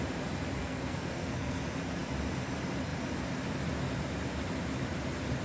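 Steady low rumble of an Airbus A380's four jet engines as it passes high overhead.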